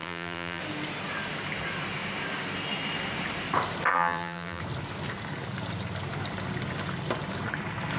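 Curry gravy simmering in a frying pan with a steady soft bubbling hiss as pieces of fried fish are added, and one sharp, brief sound about four seconds in.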